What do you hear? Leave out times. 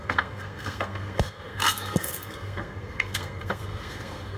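Sharp clicks and knocks from handling the phone and a slatted wooden chair.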